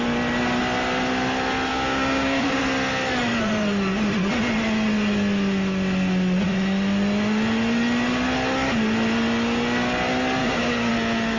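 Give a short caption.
Porsche 919 Hybrid's 2.0-litre turbocharged V4 engine heard onboard at racing speed.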